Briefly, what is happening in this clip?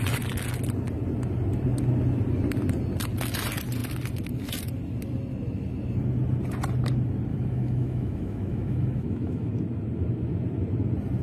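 Steady low hum of a convenience store, with scattered rustles and knocks from packaged food being handled and put into a plastic shopping basket.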